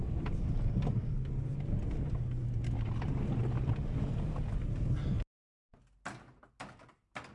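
Volkswagen Polo driving over a rutted, muddy dirt track, heard inside the cabin: steady low engine and tyre rumble with knocks from the bumps. About five seconds in it cuts off suddenly, followed by a run of sharp knocks about twice a second.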